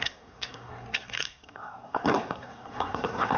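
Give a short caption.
Scattered sharp clicks and light plastic snaps from a Pretul utility knife being handled and fitted back into the moulded plastic slot of its tool case.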